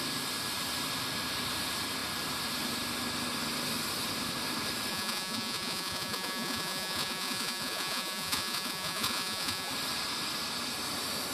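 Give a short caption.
Airbus H135 twin-turbine helicopter running on the ground during start-up, its main rotor turning: a steady turbine whine over rotor noise.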